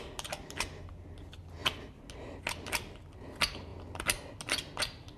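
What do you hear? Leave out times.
Hoof pick scraping and clicking against the steel shoe and sole of a horse's right hind hoof as it is picked out.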